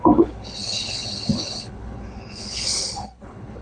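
Two breathy draws of air at a whisky glass held to the face, a taster nosing or tasting the dram: the first lasts about a second, the second is shorter, near the end.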